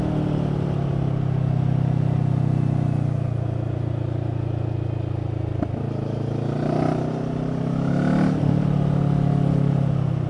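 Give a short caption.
Kawasaki Z650's parallel-twin engine through a Leo Vince EVO carbon exhaust, heard from the rider's seat. Its revs fall steadily as the bike slows for a bend.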